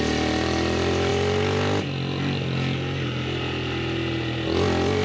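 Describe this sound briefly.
Honda CG 160 Start motorcycle's single-cylinder engine running under way, its pitch rising and falling again and again as the throttle opens and closes.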